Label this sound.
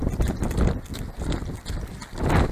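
footsteps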